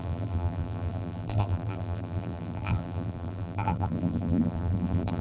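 A handful of faint, sharp clicks at uneven gaps, several in quick pairs, over near-silent room tone.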